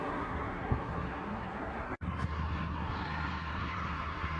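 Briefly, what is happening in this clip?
Steady outdoor background rush, like distant road traffic and air moving past the microphone, with no distinct event.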